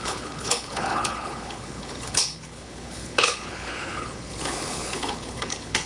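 Scraping and irregular sharp clicks of a small screwdriver prying an IC chip out of its socket on a circuit board.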